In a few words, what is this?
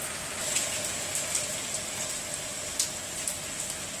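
rain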